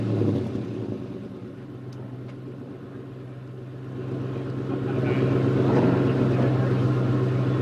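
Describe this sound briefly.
A 4.6-litre two-valve V8 breathing through an off-road H-pipe with no catalytic converters and a Borla Stinger cat-back exhaust.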